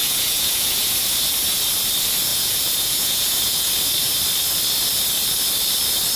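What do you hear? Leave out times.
An abrasive grinding wheel grinding a small ball-shaped steel knob.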